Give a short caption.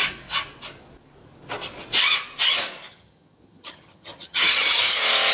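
Cordless impact wrench running down the steel bolt nuts of a grooved pipe coupling. It goes in a string of short bursts.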